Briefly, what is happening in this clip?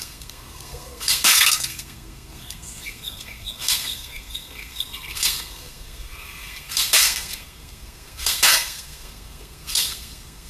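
Electric JingGong MAC-10 toy gun firing single shots.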